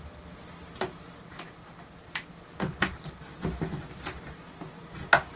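Scattered light clicks and taps, irregular and a dozen or so, with the loudest pair near the end: a knife cutting through the molded plastic clips of a car door speaker and the plastic parts being handled.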